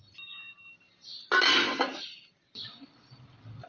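Aluminium cooking pot and its lid clanking: one loud metallic clatter about one and a half seconds in, lasting about half a second, with a faint metallic ring before it and another clank at the very end.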